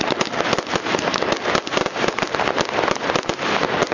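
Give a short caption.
Aerial fireworks going off in a rapid, continuous string of bangs and crackles, many bursts overlapping with no pause.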